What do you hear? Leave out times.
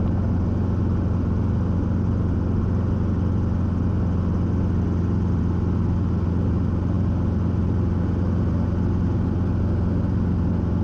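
Robinson R22 helicopter in flight: its four-cylinder piston engine and rotors make a loud, steady drone that does not change.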